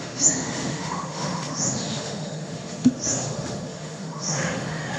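Birds calling: a high, short call repeats about every second and a half, with softer chirps around it over a steady low background noise. A single sharp click comes about three seconds in.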